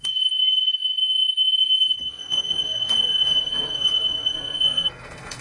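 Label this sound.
boat engine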